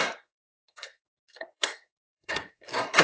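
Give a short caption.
A double-barrel bassoon reed profiler shaving cane.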